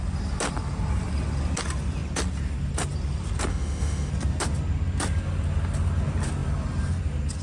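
Blade of a kassi, a broad-bladed digging hoe, chopping into damp, stony soil in repeated sharp strikes, roughly one every half second to second and a half, with a pause in the middle. A steady low rumble runs underneath.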